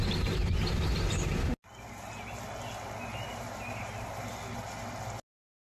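Outdoor ambience with wind rumbling on the microphone and faint high chirps. About one and a half seconds in it cuts to a quieter steady hiss with a few faint bird chirps, then drops to silence near the end.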